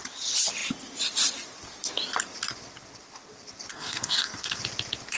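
Computer keyboard keystrokes typing a terminal command: a quick run of key clicks, then scattered single clicks, a pause of about a second, and another run of keystrokes near the end.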